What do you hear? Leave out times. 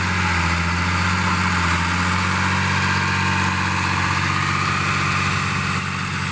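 John Deere 8000T-series rubber-tracked tractor's diesel engine running steadily under load while pulling a Mara land-levelling scraper.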